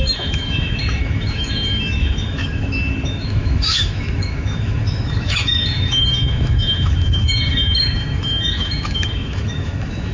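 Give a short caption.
High chimes ringing at several pitches, overlapping and fading, over a low rumble.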